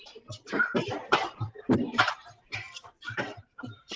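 A person breathing hard while exercising: a quick, irregular run of forceful exhalations, two to three a second.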